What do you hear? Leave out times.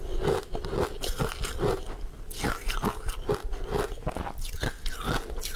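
Crushed ice being bitten and chewed close to the microphone: a continuous run of crisp, irregular crunches.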